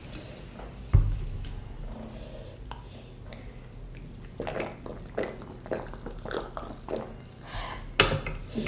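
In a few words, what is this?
running water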